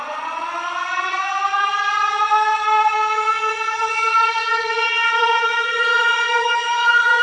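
A siren winding up: one wailing tone that rises steeply in pitch from the start, then levels off into a steady, held note, growing louder as it climbs.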